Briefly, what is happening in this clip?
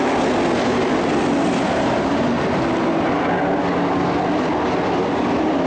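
Race trucks' engines running as they circle the oval, a steady loud drone whose pitch rises and falls as the trucks pass.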